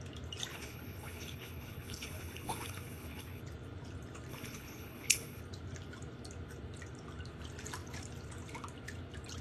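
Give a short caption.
Small, irregular clicks of steel toenail nippers snipping and picking at toenail edges over a steady low hum.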